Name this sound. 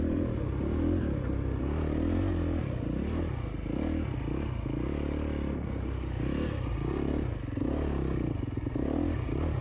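dirt bike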